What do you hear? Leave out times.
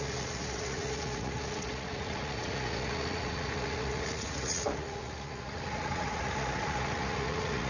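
Scania truck-mounted Putzmeister concrete pump running.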